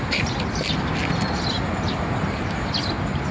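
Steady outdoor background noise with a few faint, short, high chirps or ticks scattered through it.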